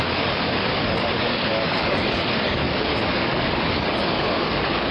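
Rough, storm-driven sea surf and wind making a steady, loud rushing noise with no break.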